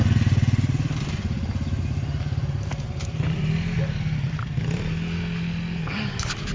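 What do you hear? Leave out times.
A small motorcycle engine running close by, its pitch rising and falling several times as it is throttled.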